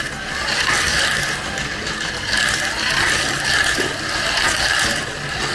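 Toy slot cars running around a plastic slot-car track: their small electric motors and gears give a steady whirring rattle that swells and fades as the cars pass.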